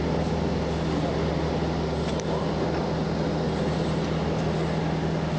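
Workshop machinery running with a steady, unchanging drone and a constant low hum.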